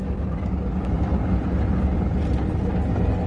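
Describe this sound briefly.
Kubota SVL95 compact track loader's diesel engine running steadily under work, with scattered knocks and clanks from the machine.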